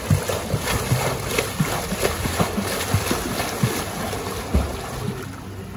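A learner swimmer kicking and stroking in a swimming pool, her feet and arms slapping the water in a quick, irregular run of splashes. The splashing eases off near the end as she slows.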